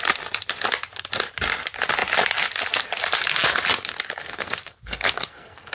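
Printed plastic blind bag of doll accessories crinkling as hands pull it open: a dense, irregular run of crackles with a brief lull about four and a half seconds in.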